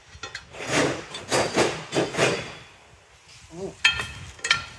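Steel pry bar worked against the stuck cast-iron ring on an excavator swing motor, scraping and grating for a couple of seconds. Then comes a sharp ringing metal clank about four seconds in, and a second one shortly after.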